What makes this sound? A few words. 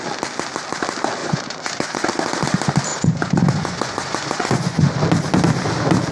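fireworks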